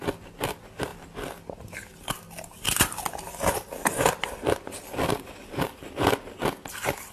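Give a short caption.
Ice being bitten and chewed, a dense run of crisp crunches and crackles in quick succession throughout.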